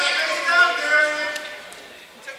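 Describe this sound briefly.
Raised voices calling out in bursts during a wrestling bout.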